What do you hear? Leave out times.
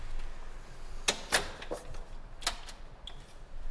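Dust-storm wind rushing and buffeting the microphone.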